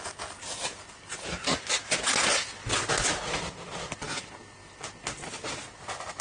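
Craft knife blade scratching and crackling through a foam wing and its masking tape in short, irregular strokes, loudest about two and three seconds in.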